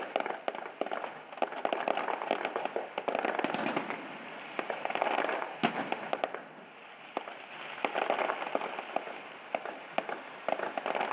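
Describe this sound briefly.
Aerial fireworks shells bursting in a rapid, continuous string of bangs and crackling, easing briefly a few times.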